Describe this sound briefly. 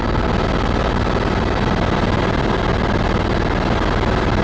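Helicopter engine and rotor running steadily, heard from inside the cabin: a constant drone with a few faint steady tones above it.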